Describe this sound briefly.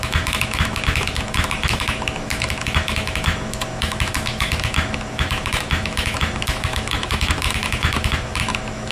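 Typing on a custom mechanical keyboard fitted with lubed Durock POM linear switches on a POM plate: a quick stream of key strokes in runs, with a couple of short lulls.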